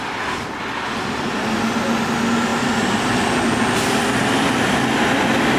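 Fire department aerial ladder truck's diesel engine pulling away at low speed, growing louder as the truck comes up and passes close by.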